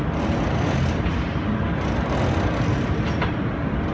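Taiwan Railways EMU600 electric commuter train pulling away from the station, a steady low rumble of the departing train.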